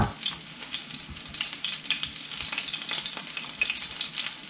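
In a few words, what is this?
frying fish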